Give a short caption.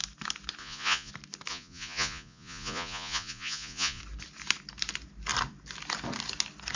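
Small plastic packets crinkling and rustling as hands pick them from a pile and drop them into a glass container. It is a dense, continuous run of crinkles.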